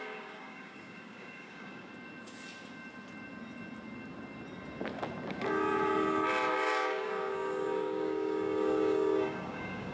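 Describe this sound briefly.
Amtrak GE Genesis diesel locomotive's multi-chime air horn sounding long, long, short, long: the signal for a grade crossing.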